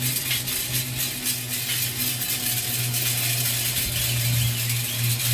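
Stainless-steel pinwheels spinning and rattling in the wind, with many quick clicks, over a steady low hum.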